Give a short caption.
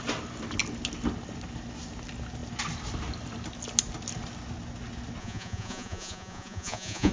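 A pot of vegetables and salt riblets at a rolling boil: bubbling water with scattered small pops and ticks over a steady low hum.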